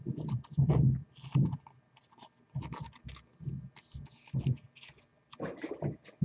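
Trading cards and plastic card holders being handled on a table: irregular soft clicks, light knocks and scratching.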